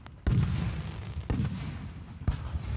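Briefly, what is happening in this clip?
Aerial fireworks display.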